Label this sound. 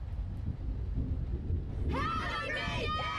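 children screaming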